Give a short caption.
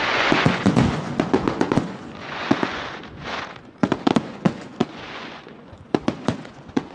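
Aerial fireworks display: a rapid, irregular barrage of sharp shell bursts, many overlapping.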